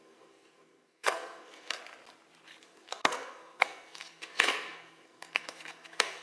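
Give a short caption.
Cardboard box and plastic packaging of a Beyblade toy being torn open and handled.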